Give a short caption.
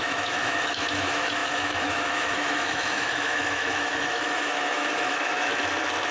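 Electric meat grinder running without a break, its auger grinding puffed-rice cake into crumbs: a steady motor whine over a continuous rattling grind.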